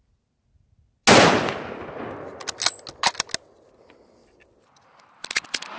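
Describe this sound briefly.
Two 7mm Remington Magnum rifle shots, each a loud crack that rolls away in echo.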